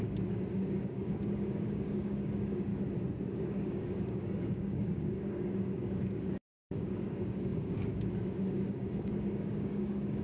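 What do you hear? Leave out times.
Steady road and engine noise of a car driving along a motorway, heard from inside the car, with a low steady hum.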